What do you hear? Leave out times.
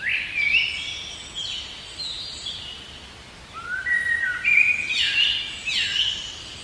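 Several birds chirping and singing in bursts of quick, overlapping chirps.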